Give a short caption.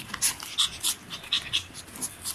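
Two Chihuahua puppies play-wrestling and scrambling over a person's lap, with quick, irregular scuffles and short breaths.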